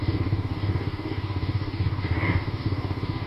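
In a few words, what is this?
motorcycle engine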